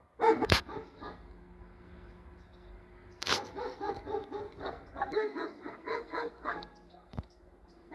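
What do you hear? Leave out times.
Dog barking in short bouts of quick barks.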